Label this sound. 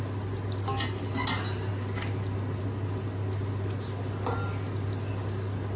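spoon and pot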